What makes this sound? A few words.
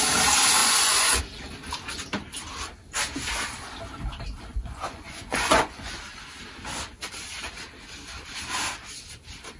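gas torch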